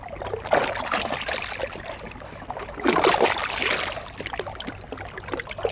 Croissy-Sur-Seine, France - River Seine
Recording of the quiet river Seine near the Bougival sluice.